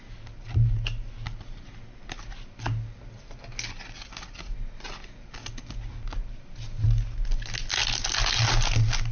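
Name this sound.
card pack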